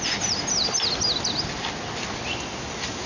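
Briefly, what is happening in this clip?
Outdoor ambience with a small bird chirping.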